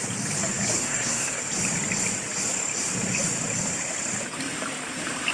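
Jungle stream ambience: a shallow rocky stream flowing steadily, with an insect buzzing high and pulsing overhead until about four and a half seconds in. A single sharp click comes near the end.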